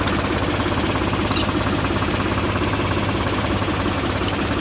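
Tractor-mounted, PTO-driven Vibrope EKO tree shaker running, its shaker head rattling in a rapid, steady pulse as it jerks the steel cable, over the tractor's engine.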